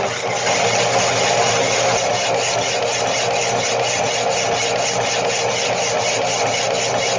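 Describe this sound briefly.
Power hacksaw running, its blade cutting through the cast-iron body of an F.E. Myers shallow well pump in an even, steady rhythm of strokes.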